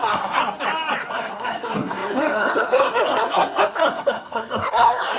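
People laughing in a long stretch of repeated bursts.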